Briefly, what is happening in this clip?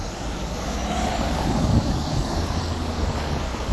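Wind buffeting a phone's microphone: a steady low rumble, with a couple of brief thumps from the phone being handled while walking.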